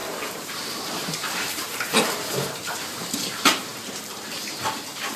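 A litter of piglets grunting softly while they feed and root in straw, with a few short sharp sounds about halfway through.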